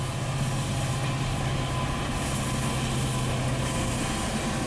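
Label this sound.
crows, diesel locomotive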